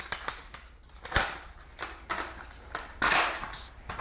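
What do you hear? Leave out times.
A plastic scooter front basket being handled and turned over.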